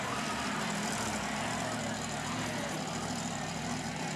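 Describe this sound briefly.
Monster truck engine running loud and steady.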